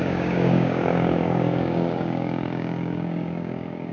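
Steady droning hum of an engine, loudest in the first couple of seconds and fading away toward the end.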